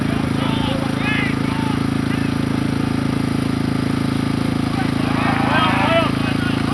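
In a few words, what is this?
shouting voices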